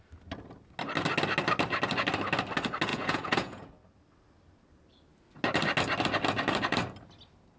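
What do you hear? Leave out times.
Hammer blows driving a hand-forged iron door-ring fitting into a wooden door frame: a series of sharp, irregularly spaced strikes.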